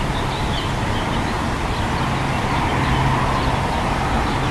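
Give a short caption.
Outdoor background noise: a steady low hum with faint short chirps, typical of birds in the background.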